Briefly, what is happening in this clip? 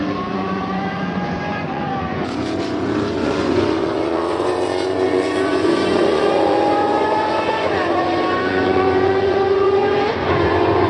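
Matra 670 race cars' V12 engines running hard past the track.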